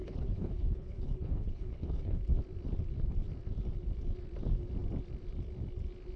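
Bicycle ride heard from a bike-mounted action camera: wind buffeting the microphone and road rumble, with a steady hum and scattered short knocks and rattles as the bike goes over the road surface.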